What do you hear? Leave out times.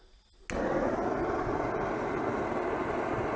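A few knocks and clinks.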